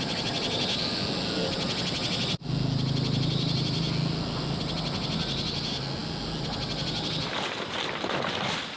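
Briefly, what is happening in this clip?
Forest ambience with faint high chirping.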